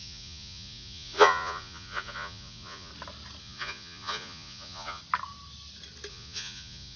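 Camp cooking clatter: one loud ringing metallic clink about one and a half seconds in, then scattered lighter clinks and knocks of cookware being handled, over a steady high-pitched drone of insects.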